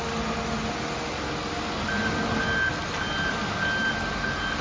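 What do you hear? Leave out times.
Large Volvo wheel loader's diesel engine running and revving up and down as it pushes against a heavy stone block.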